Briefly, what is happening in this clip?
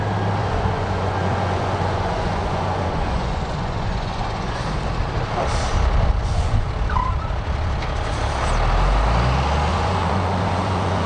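Heavy diesel earthmoving machinery running steadily with a deep, even engine hum.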